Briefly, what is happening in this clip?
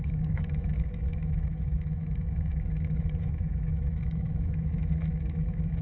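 Steady low rumble of wind buffeting and road vibration on the microphone of a camera riding along on a bicycle over a paved path.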